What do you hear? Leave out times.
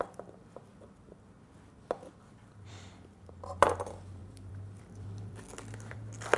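Kitchen knife cutting a green bell pepper into thin strips on a cutting board.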